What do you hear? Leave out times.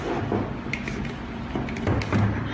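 Aluminium tripod being handled: irregular clicks and knocks of its legs and leg braces being moved and adjusted.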